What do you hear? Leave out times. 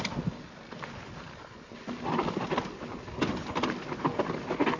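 A mountain bike riding over a rough, rocky trail: tyres rumbling and crunching on stones and roots, with the bike rattling and knocking at each bump in irregular surges.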